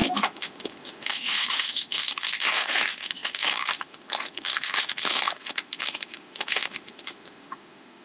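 A foil wrapper of a 2012-13 Fleer Retro hockey card pack being torn open and crinkled by hand: a dense run of crackling rustles. It stops about seven seconds in.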